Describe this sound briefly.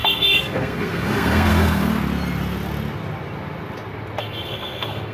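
Street traffic.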